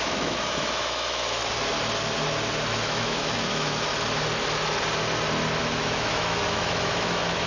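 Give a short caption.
Ingersoll Rand DD-32 tandem-drum roller's engine running steadily as the roller drives slowly.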